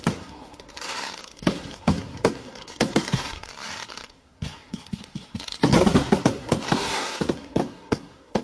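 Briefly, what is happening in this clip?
Aerial firework shells bursting in a professional display.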